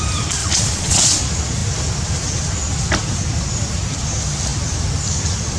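Outdoor ambience: a steady low rumble with a few sharp clicks, and a short rustling crackle about a second in. A faint short chirp-like call sounds near the start.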